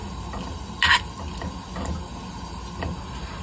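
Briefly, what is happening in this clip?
Corn kernels frying in a nonstick pan with a steady sizzle while a wooden spatula stirs them.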